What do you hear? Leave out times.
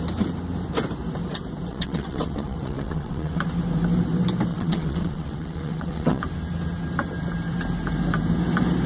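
A vehicle's engine and road noise heard from inside the cab while driving.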